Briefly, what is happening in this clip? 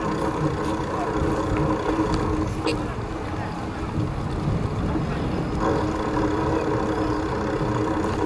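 Open-air walkway ambience.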